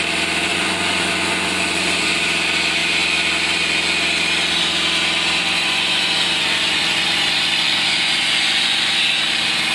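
An engine idling steadily at an even, unchanging pitch.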